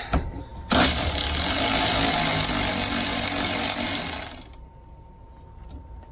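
A small handheld cordless power driver runs steadily for about three and a half seconds, starting and stopping abruptly, as it spins out a bolt on a hybrid car's high-voltage battery pack.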